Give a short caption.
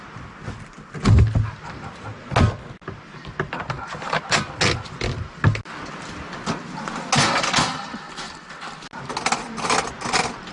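Clattering, clicks and knocks of a plastic kerosene can, its siphon hose and a kerosene heater being handled.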